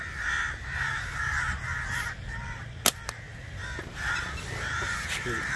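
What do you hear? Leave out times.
A flock of crows cawing continuously, with a low rumble underneath and a few sharp clicks.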